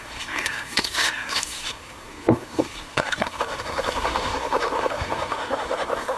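A crow caws a few times at the start, a couple of sharp clicks follow, and then a spinning fishing reel is wound in steadily with a fast, even ticking, as the feeder rig is retrieved.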